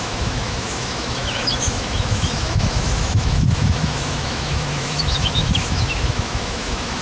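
Wind buffeting the microphone in low gusts, strongest about three and a half seconds in, with faint, high, short bird chirps in two spells.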